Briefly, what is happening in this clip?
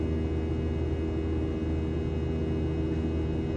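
Boeing 737-800's CFM56-7B turbofan engines during the climb, heard inside the cabin from a window seat by the engine. It is a steady, loud drone: a low rumble with several steady hum tones layered over it.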